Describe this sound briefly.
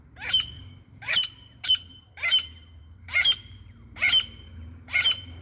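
Grey francolin calling from its cage.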